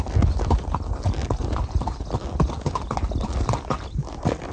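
Horse's hooves clip-clopping on wet dirt and rock as it is ridden, an uneven run of sharp knocks several times a second over a low rumble.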